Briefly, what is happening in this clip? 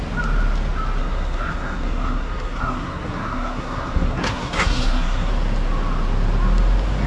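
Street traffic.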